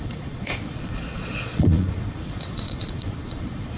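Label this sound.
wire cutters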